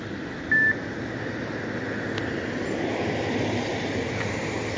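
Steady road and traffic noise, a rumble of vehicles moving on a road, swelling slightly midway. There is a brief high beep about half a second in.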